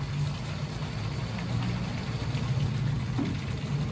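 Steady low machine hum, with a few faint light knocks.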